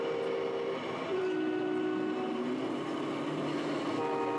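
Air horns from the sound modules of model Scania trucks: a series of held multi-note horn blasts, each about a second long, shifting in pitch, with a higher chord joining a little past four seconds in, over steady hall noise.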